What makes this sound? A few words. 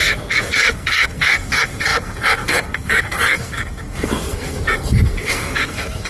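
fox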